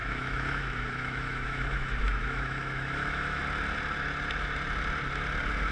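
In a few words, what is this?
vehicle engine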